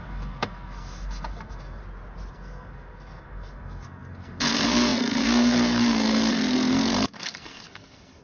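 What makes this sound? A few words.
power drill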